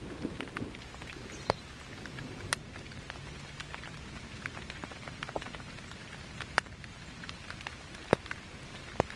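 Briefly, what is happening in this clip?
Steady rain falling, with sharp single drop hits scattered throughout.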